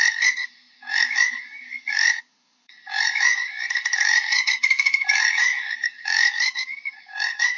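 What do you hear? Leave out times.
Frogs croaking.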